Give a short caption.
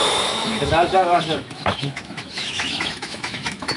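Rajanpuri goats in a herd.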